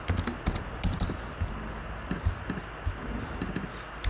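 Typing on a computer keyboard: irregular key clicks, a quick run in the first second or so, sparser strokes after that, and a few more near the end.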